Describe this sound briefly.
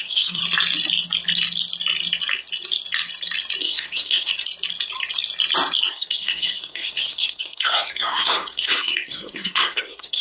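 Chicken drumsticks deep-frying in hot oil in a kadai, sizzling steadily with many small crackling pops.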